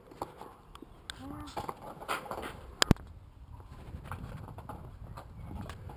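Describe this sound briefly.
Inline skate wheels rattling and knocking over brick paving stones, with scattered clacks.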